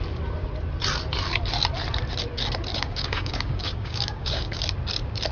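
A drinking straw and a cat's paws scraping and flicking over artificial grass: quick, irregular scratchy rustles, several a second, beginning about half a second in.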